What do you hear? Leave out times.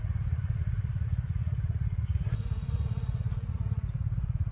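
Wind buffeting the microphone in an open field, a steady low rumble.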